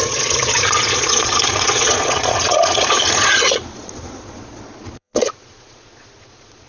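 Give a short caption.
Coconut milk poured in a thin stream into a metal pot of chopped green papaya.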